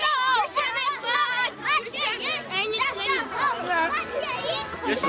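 A group of children's high voices, shouting and chattering over one another.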